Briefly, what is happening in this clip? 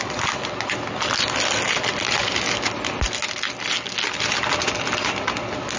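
Plastic shrink-wrap being slit and peeled off a Blu-ray case: crinkling and tearing with a few sharp snaps.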